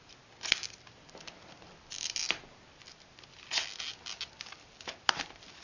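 Scissors cutting the plastic seal and shrink-wrap on a Blu-ray box, with short crinkling rustles of the plastic and two sharp snips or clicks, one about half a second in and one about five seconds in.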